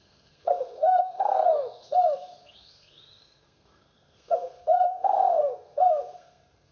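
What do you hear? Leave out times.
Spotted dove (tekukur) cooing.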